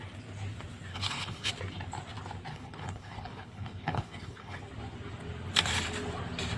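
Fingers handling and picking at a card picture sheet on a foam mat: a few scratches and taps over a low steady hum.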